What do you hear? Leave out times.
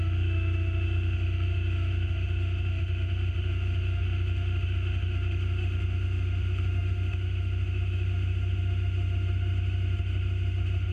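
Suzuki Intruder C800's V-twin engine running steadily at cruising speed on the road.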